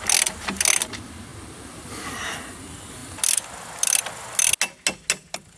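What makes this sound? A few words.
hand tools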